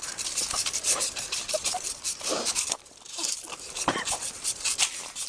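Dry twigs of a branch dragged along a concrete sidewalk, a rapid scratchy scraping and crackling that lets up briefly about halfway through.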